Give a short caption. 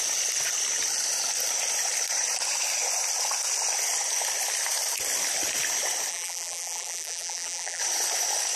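Steady trickling of running water.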